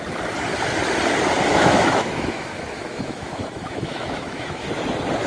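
Mediterranean Sea waves washing onto a beach, a steady rush of surf that swells to a peak about one and a half seconds in and then eases, with some wind on the microphone.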